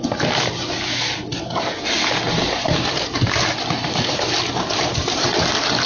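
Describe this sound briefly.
Cardboard packaging being pulled and handled: irregular scraping and rubbing with scattered short knocks and clicks.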